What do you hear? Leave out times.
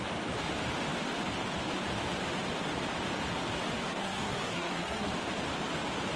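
Steady, even rush of flowing river water, unchanging throughout, with a couple of faint short chirps.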